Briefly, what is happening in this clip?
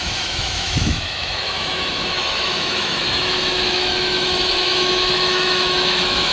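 Walkera V450D03 electric RC helicopter in flight: a steady whine from its motor and rotor that drifts slowly in pitch as it moves about, over a low rumble.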